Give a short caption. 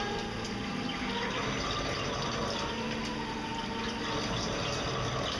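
Sunmill JHV-550 vertical machining centre drilling at a slow 200 rpm spindle speed, with coolant running and splashing steadily over the cut. A low machine hum and scattered light ticks run under the flow.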